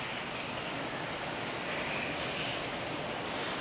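Steady, even background hiss of a large hotel atrium's ambience, with no distinct event standing out.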